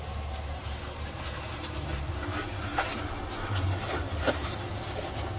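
Small clicks, taps and rubbing from hands handling a 1/6-scale action figure and fitting its chest-camera mount, with a few sharp ticks, the loudest about four and a half seconds in. A low steady hum runs underneath.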